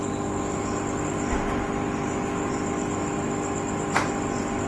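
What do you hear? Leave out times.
Aquarium air pump humming steadily.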